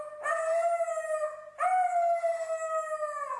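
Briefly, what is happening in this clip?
A West Highland White Terrier howling while left home alone.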